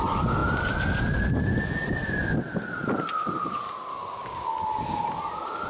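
Ambulance siren passing, a slow wail rising and falling in pitch. A low rumble underneath it stops about two seconds in.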